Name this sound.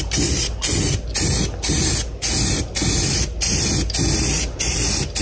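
spray paint can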